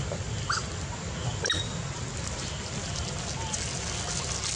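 Macaques give a few short, high squeaks, the loudest about one and a half seconds in, over a steady low rumble.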